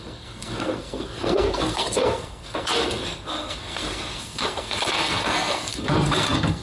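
Heavy Subaru rear differential and carrier being wrestled up into the chassis brackets: scattered metal clunks, knocks and scraping.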